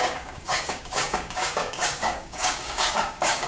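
Kitchen knife chopping on a wooden cutting board: a run of short knocks, about two to three strokes a second.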